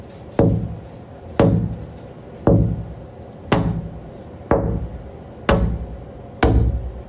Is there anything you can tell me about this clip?
Finger tapping on a double pane window